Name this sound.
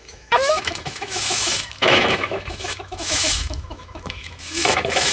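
chicken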